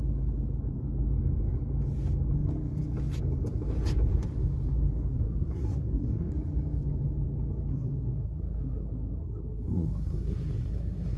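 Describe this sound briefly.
A car's engine and road noise heard from inside the cabin while driving.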